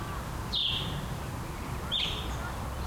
Southdowns estate ambiance
Ambiance from Southdowns estate: Calls of birds, hadada in the distance, peacock leaves rustling in wind, dogs. Recorded with a zoom H6 recorder/ microphone on stereo. Recorded in South Africa Centurion Southdowns estate. This was recorded for my college sound assignment. Many of my sounds involve nature.